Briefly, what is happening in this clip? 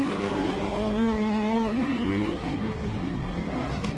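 Kawasaki KX250F four-stroke single-cylinder motocross engine ridden hard on a dirt track, heard from the rider's helmet. The revs climb and drop off again and again through gear shifts and corners.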